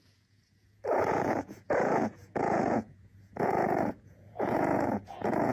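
Bulldog puppy making a run of short rough sounds, a little more than one a second, starting about half a second in.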